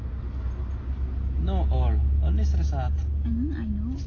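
Steady low rumble of a car's engine and road noise heard inside the cabin, swelling a little midway, with a woman talking from about halfway through.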